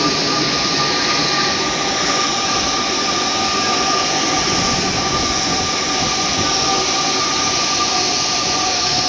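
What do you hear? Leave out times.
Rubber-tyred Paris Métro MP89CC train at the platform, with a steady high electrical whine over a loud, even rumble.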